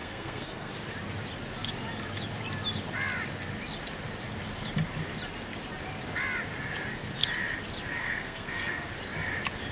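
A crow cawing in a run of about seven calls, roughly two a second, starting about five and a half seconds in. Under it, faint scattered clicks of eating by hand and chewing.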